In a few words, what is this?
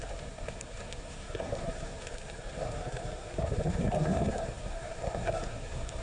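water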